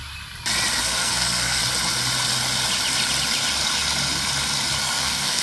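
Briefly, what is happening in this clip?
Water splashing steadily from a small ring fountain.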